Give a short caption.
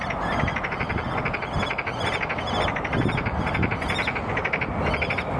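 Common kestrel calling.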